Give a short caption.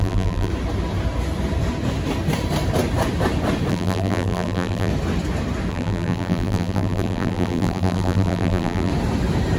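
Freight cars of a CSX train rolling past: tank cars and open-top cars, their steel wheels rumbling and clacking over the rail joints.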